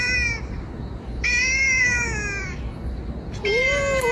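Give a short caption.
Domestic cat meowing over and over: long, drawn-out meows, about seven in all.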